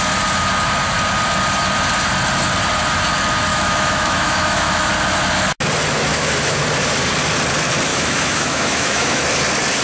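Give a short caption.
Self-propelled sugar beet harvester at work: loud, steady engine and harvesting machinery noise with a thin steady whine.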